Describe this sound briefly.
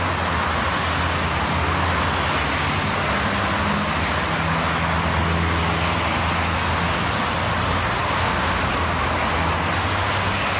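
Steady road traffic noise from cars on a busy multi-lane road, with a low engine hum that rises and falls as vehicles pass.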